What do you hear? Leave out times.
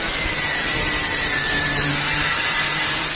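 Angle grinder's abrasive cut-off disc cutting through hardened HSS saw-blade steel, a steady high grinding.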